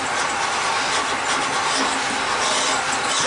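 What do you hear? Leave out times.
Honda GCV160 lawnmower engine turned over slowly by hand at its exposed flywheel, with soft rubbing and a few light clicks. The piston is working against compression, a good sign for the engine.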